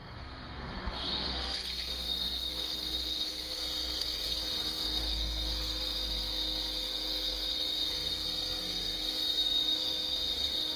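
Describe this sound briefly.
Pressure washer spraying.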